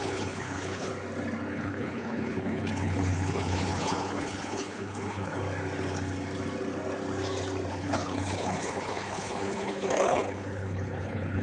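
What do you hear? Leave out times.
Boat engine running steadily at an even pitch while under way, with water rushing and splashing along the hulls.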